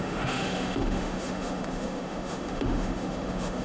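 Marker pen writing on paper: faint scratching strokes, with two light taps of the pen tip, about a second in and again near three seconds.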